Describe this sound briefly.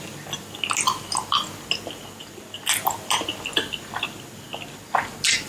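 A person chewing food with lips closed, close to the microphone: faint, irregular wet clicks and smacks.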